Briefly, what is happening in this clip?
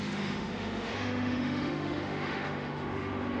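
Avro Lancaster bomber's four Rolls-Royce Merlin piston engines droning as it makes a low flypast.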